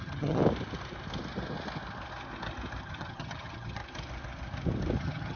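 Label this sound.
tractor engine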